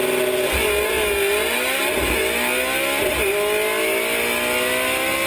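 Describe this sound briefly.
Naturally aspirated, manual-shift Mustang drag car launching and running hard down the strip.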